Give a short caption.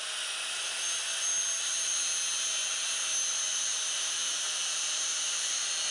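Angle grinder running steadily with a high whine as it grinds the riveted pin tips off a link of double #40 roller chain.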